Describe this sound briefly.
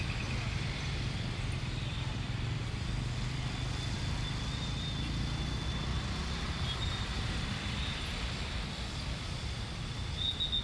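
Steady rumble of busy road traffic (motorcycle, car and bus engines and tyres) heard from a vehicle moving through it.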